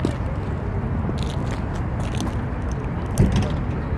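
Footsteps crunching irregularly over a steady low outdoor rumble, with a few louder thumps about three and a half seconds in.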